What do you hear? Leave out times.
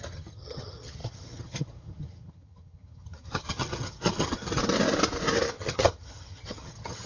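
Packing tape being peeled and torn off a cardboard box, with the cardboard flaps scraping and being pulled open, in irregular rips, scrapes and knocks.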